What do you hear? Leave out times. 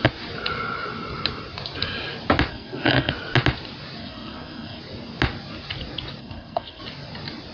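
Sharp plastic clicks from the joints and parts of a Transformers Legacy Blurr action figure as it is twisted and unpegged during transformation. The clicks come one at a time.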